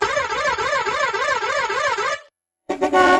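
A horn with a warbling, up-and-down pitch sounds for about two seconds. After a short gap a car horn honks twice in quick succession.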